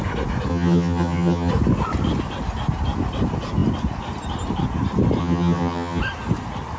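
Dogs whimpering faintly a few times over low, continual rustling and bumping.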